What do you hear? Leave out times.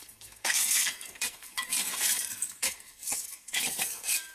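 Scraping and sharp clinks of a shovel and a mattock working gravel and broken rock, in irregular strokes.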